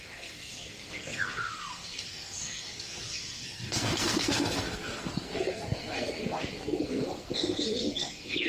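Birds calling in trees: short chirps, then a sudden loud rustling flutter about three and a half seconds in, followed by low repeated cooing calls mixed with higher chirps.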